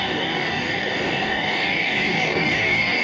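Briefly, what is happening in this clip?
Turbofan engines of a Cessna Citation II jet spooling up.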